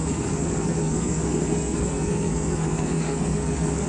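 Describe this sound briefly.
Steady, unchanging drone of diesel farm machinery: a combine harvester running while its auger unloads soybean grain into a trolley, with a tractor alongside.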